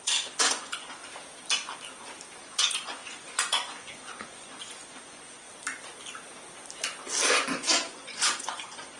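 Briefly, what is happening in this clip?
Close-miked wet mouth sounds of eating pounded yam fufu with slimy ogbono-and-okra soup by hand: irregular sticky smacks and clicks of chewing, with a few longer, noisier sounds between them.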